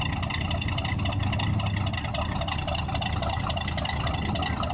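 The 1968 Oldsmobile 442's 400 V8 running steadily, heard close at the tailpipe through its trumpet-tipped exhaust, with a deep, even exhaust note.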